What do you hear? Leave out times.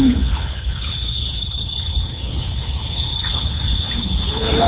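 Outdoor rural ambience: a steady high insect drone that pulses on and off, over a low wind rumble.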